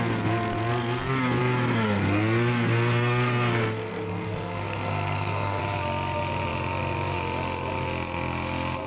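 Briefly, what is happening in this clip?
A small petrol engine running hard.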